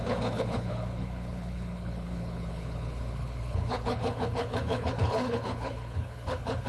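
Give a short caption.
Diesel engine of a single-drum road roller running steadily as it rolls across grass turf.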